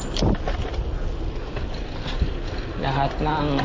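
Mountain bike rolling on asphalt, with a steady low rumble of tyre and wind noise on the action-camera microphone. About half a second in there is a single clunk as the bike goes over a painted speed bump.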